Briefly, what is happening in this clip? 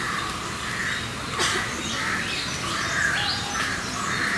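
Small birds chirping.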